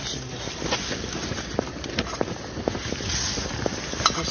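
Close handling noise: rustling with scattered light clicks and knocks, a few sharper clicks near the end.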